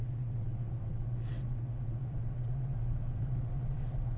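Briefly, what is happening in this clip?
Car engine and road noise while driving.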